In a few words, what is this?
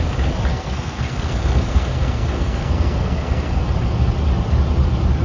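car engine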